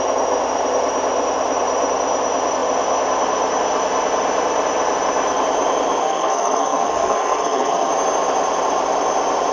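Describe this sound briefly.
Hoover DYN 8144 D front-loading washing machine spinning at high speed. A high motor whine climbs slowly in pitch over a steady rushing sound from the drum.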